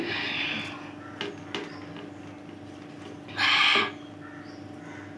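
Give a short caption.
Close-miked eating-show sounds from a woman finishing a drink of water and going back to eating rice with her hand.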